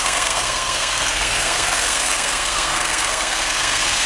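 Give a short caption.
Cordless electric hedge trimmer running steadily, its reciprocating blades cutting through thuja foliage.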